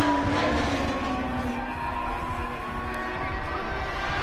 Silverstone Circuit, Towcester, UK - british motorcycle grand prix 2022 ... moto two ...
british motorcycle grand prix 2022 ... moto two free practice two ... inside maggotts ... dpa 4060s clipped to bag to zoom h5 ...